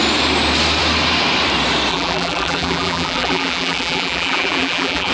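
Steady mechanical rumble and hiss, unbroken, with no distinct knocks or events.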